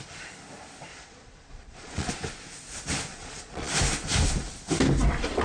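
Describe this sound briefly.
Clothes and bedding rustling, with knocks and low thumps, as a body moves and shifts on the floor beside a bed.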